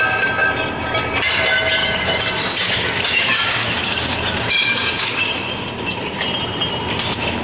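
Twin-shaft shredder crushing a white ceramic plate: a dense run of clinking, cracking and ringing as the plate shatters between the cutter discs. The shredder's drive hums steadily underneath.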